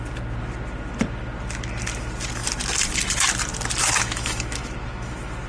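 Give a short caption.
Crinkling and rustling of trading card pack wrappers and cards being handled, over a steady low hum.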